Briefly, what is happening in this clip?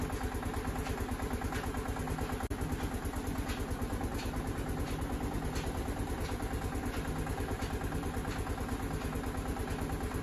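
Belt-driven oil expeller (screw press) running steadily under power: a continuous mechanical drone with a fast, even low pulse and light clicking throughout.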